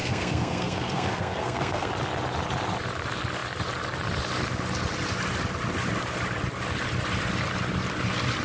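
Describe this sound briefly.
A motorboat's engine runs at a steady speed while the boat is under way, with water hissing along the hull.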